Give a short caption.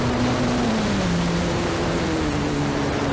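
RC aerobatic plane's motor and propeller running at high power, heard from a camera mounted right behind the prop, with a loud rush of wind over the airframe.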